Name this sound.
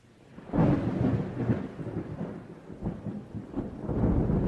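thunder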